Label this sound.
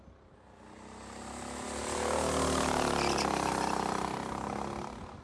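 go-kart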